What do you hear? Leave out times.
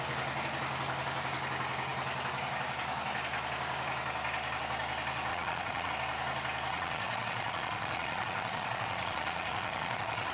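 Harley-Davidson Softail Deluxe V-twin idling through Python aftermarket pipes, just after starting.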